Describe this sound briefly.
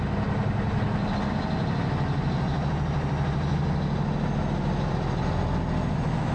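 Canal water taxi's engine running loud and steady under way, with a rushing noise of water and wind.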